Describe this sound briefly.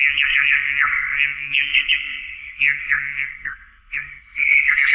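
Birds chirping and singing.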